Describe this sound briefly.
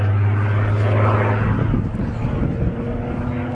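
Small single-engine propeller plane flying low overhead, its engine and propeller giving a steady drone.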